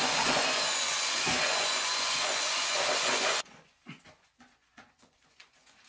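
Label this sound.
pouring water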